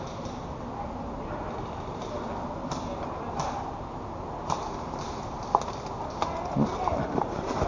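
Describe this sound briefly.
Footsteps on leaf litter and rustling of kit as a player moves through woodland.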